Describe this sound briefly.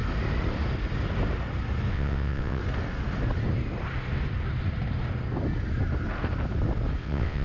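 Wind buffeting the microphone of a Bajaj Pulsar NS200 motorcycle riding at about 40 km/h. The bike's single-cylinder engine runs steadily underneath.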